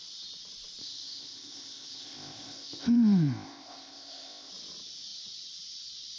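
Steady high-pitched chorus of night crickets. About two and a half seconds in, one loud squeal-like call slides down in pitch over about half a second.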